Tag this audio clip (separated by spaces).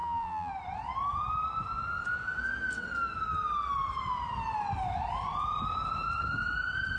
ambulance lit loud